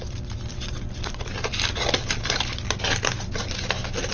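Wrapper of a Brunberg strawberry cream-filled chocolate crinkling as it is peeled off by hand, a string of small, irregular crackles.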